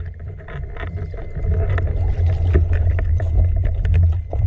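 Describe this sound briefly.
Underwater sound through a camera's waterproof housing while freediving: a low rumbling wash of water moving past the camera, with scattered small clicks and taps.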